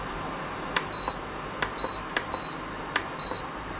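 Palson induction cooktop's touch panel beeping four times, a short high beep after each tap of a button, as the heat setting is turned down.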